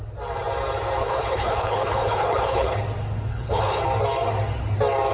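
Air horn of an approaching EMD F40PH passenger diesel locomotive blowing a series of blasts: a long one, a short one about three and a half seconds in, then another long one starting near the end. The diesel engine rumbles low underneath.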